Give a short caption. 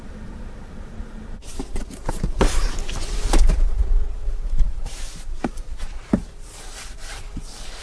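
Hands handling a car's rear seat and boot: after a quiet start, a run of rustling with clicks and a few sharp knocks as the rear seatback is handled and folded down.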